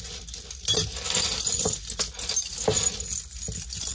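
Tangled metal chain necklaces and pendants jangling and clinking as they are pulled apart by hand, with a few sharper clinks about a second apart.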